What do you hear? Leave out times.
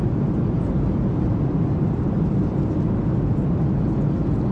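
Steady low rumble and rush of a jet airliner's cabin in cruise flight: engine and airflow noise.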